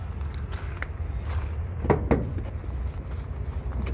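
Footsteps on gravel, a few scattered steps, over a steady low rumble.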